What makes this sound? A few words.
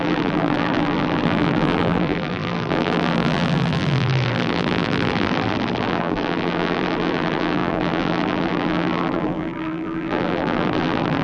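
airplane engine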